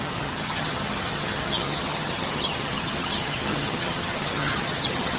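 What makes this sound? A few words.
bird ambience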